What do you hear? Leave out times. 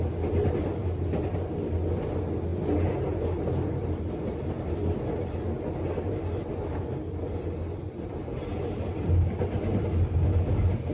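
Inside the cab of a ZCU-30 diesel-electric locomotive under way.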